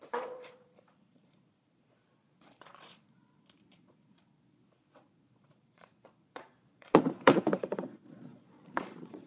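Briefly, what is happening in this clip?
Hockey pucks being handled and shot off a wooden shooting board with an Easton 65S stick: scattered sharp clacks of stick on puck and pucks hitting wood, with irregular clattering and scraping of pucks on the board.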